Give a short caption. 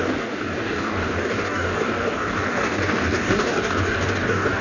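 Open safari vehicle driving along a rough grassy dirt track: the engine runs steadily and the bodywork rattles, with wind over the open cab.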